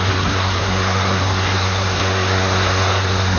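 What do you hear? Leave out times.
Kubota tractor's diesel engine running steadily at idle.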